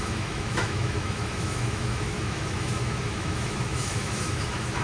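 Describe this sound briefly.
Steady low rumble of restaurant room noise, with a couple of faint clicks.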